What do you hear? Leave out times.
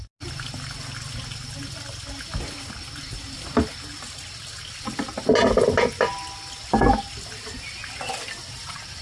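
Water handled in short splashes and trickles, with scattered knocks and clatter.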